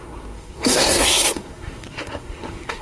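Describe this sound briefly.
Close-miked eating of spicy chewy noodles in broth.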